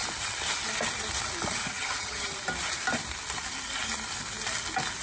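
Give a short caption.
Pork and chicken pieces sizzling as they brown in hot oil in a nonstick frying pan, being stirred and turned. A steady frying hiss with scattered sharp clicks.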